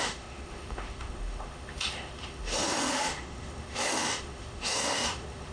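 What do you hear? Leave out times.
A man slurping instant ramen noodles: one long slurp.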